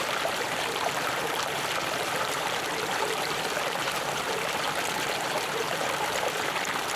Soundscapes > Nature
Stream - Flowing, bubbling
A small stream bubbling down the mountain. Recorded with a Zoom H2n in 4 channel surround mode
babbling, brook, bubbling, creek, flow, flowing, gurgle, gurgling, liquid, relaxing, river, splash, stream, trickle, water